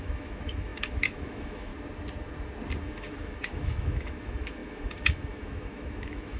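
Small screwdriver turning the base screws of a 1:64 diecast model van, giving irregular small sharp clicks and scrapes of metal on metal over soft handling noise.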